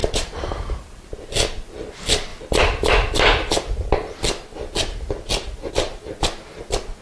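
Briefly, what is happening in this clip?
Chef's knife chopping carrots into rounds on a cutting board.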